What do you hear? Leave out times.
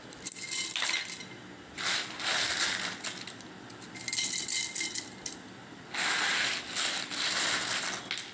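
Dried, thin-sliced tapioca chips rattling and clattering against a glass jar, in about six separate bursts.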